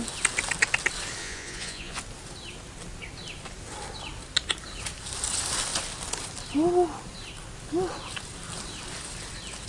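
Small birds chirping: repeated short falling chirps. Three short, low, rising-and-falling calls (the loudest sounds, near the start and twice near the end) and a quick run of clicks about half a second in are heard over them.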